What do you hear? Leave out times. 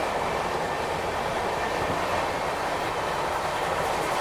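Passenger express coach running at speed, heard at its open doorway.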